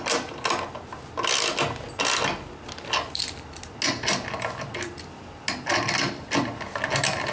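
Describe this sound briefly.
Socket ratchet wrench clicking in short runs as the bolts of a busway housing coupler are tightened, with metal tool and part handling between the runs.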